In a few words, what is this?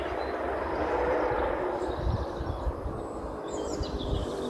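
outdoor ambience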